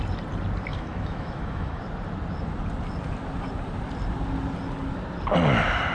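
A single short splash of water at the bank's edge about five and a half seconds in, over a steady low background rumble.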